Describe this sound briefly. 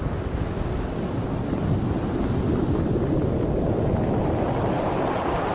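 Stormy sea surf on a pebble beach.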